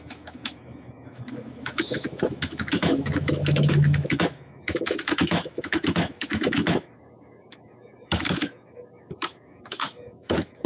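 Typing on a computer keyboard: quick runs of keystroke clicks broken by short pauses, with a longer break of about a second past the middle.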